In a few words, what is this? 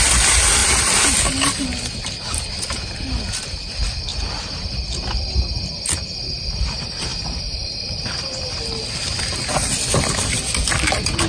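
campfire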